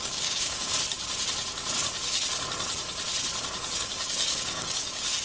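Cast-iron sole of a Stanley No. 4 Bailey smoothing plane being rubbed back and forth on 500-grit sandpaper stuck to glass, a steady gritty rasping that swells and fades with each stroke. The plane sole is being lapped flat.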